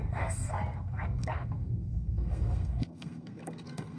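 A woman whispering a few words over a steady low rumble, which cuts off abruptly about three seconds in. After the cut, a few faint clicks of items being handled.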